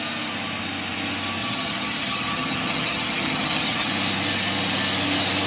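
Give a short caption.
Diesel engine of a loaded Mitsubishi truck working hard in crawler (low) gear on a slippery mud road, growing steadily louder as it comes closer.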